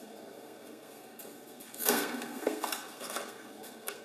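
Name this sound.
cockatiel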